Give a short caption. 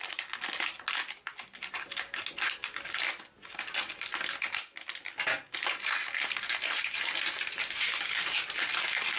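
Crinkling and rustling of an ink cartridge's sealed wrapper being cut with scissors and torn open by hand, a dense run of small crackles.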